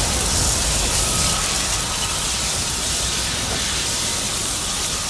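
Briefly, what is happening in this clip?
Flamethrower-lit fire burning.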